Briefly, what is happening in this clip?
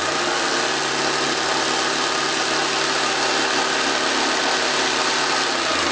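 Electric jigsaw cutting through a natural-edged yew board.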